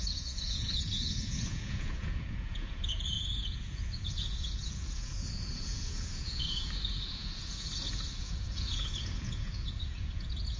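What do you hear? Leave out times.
Electric go-kart at speed, heard from on board: a steady low rumble as it runs over the concrete, with the tyres squealing in short spells, several times, as the kart slides through the corners.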